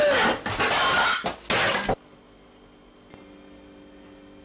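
A china plate smashing on a tiled floor: a loud crash and clattering shards over about two seconds, then a quiet steady hum.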